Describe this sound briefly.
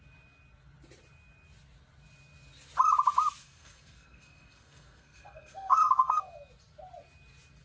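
Zebra dove (perkutut) singing.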